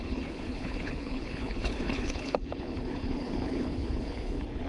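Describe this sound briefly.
Mountain bike ridden over a rough dirt trail: steady rumble and rattle from the tyres and bike, with wind on the action camera's microphone.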